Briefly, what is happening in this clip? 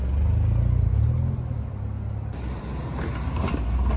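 Car engines and exhausts as cars drive slowly past.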